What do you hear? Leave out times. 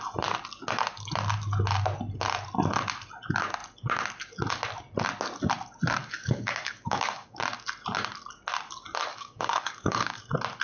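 Raw, uncooked rice grains being chewed.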